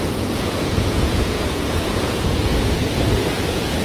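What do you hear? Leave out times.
Rough storm surf breaking and washing over a rocky shore.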